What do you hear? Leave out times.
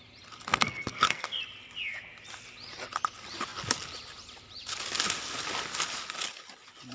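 Leaves and twigs rustling and crackling as someone pushes through dense undergrowth.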